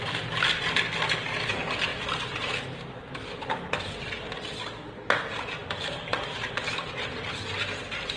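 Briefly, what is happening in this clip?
A spoon stirring milk in a steel bowl, scraping and lightly ticking against the metal, mixing in the palm sugar candy and almond gum.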